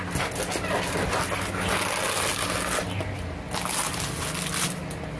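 Handling of a cardboard mailer and a mouse pad in a clear plastic sleeve: the sleeve crinkles and rustles as the pad is slid out and laid down, with a few light taps and scrapes.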